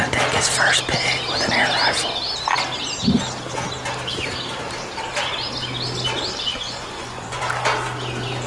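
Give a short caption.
Hushed, whispered voices coming and going, over a faint steady low hum.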